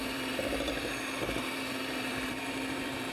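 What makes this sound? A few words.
hand mixer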